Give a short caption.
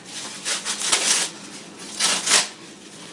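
A few short rustling and scraping handling noises.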